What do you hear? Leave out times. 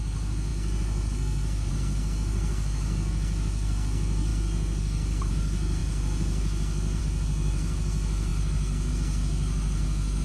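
Turbocharged Acura RSX's four-cylinder engine idling steadily.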